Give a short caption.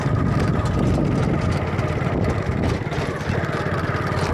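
An engine running steadily, with irregular thumps and rubbing from the phone being handled and jostled.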